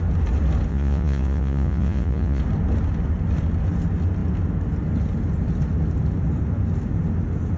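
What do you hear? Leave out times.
Cabin sound of an Airbus A380 taking off.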